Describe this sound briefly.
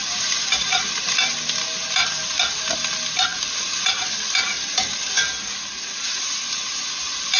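Chopped onions and celery frying in melted butter in an enameled Dutch oven, a steady sizzle under the clicks and scrapes of a metal spoon stirring against the pot.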